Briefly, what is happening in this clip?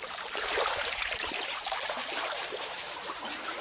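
Shallow seawater washing and trickling over rocky reef at the water's edge, coming in gentle surges.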